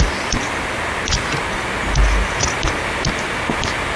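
Stylus tapping on a tablet screen while drawing: about a dozen short, irregularly spaced clicks.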